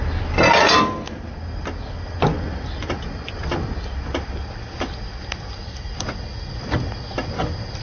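A long-handled spoon stirring a large aluminium pot of beans in liquid, with scattered light knocks and scrapes against the pot. A louder scrape or clatter comes about a second in.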